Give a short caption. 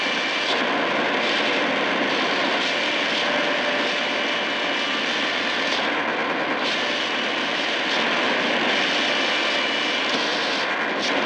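Shortwave static from a Tecsun PL-880 receiver's speaker as it is tuned up the 49-metre band between stations.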